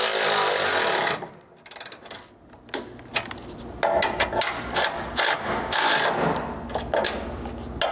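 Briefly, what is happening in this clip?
Cordless electric ratchet tightening bolts. It runs in bursts.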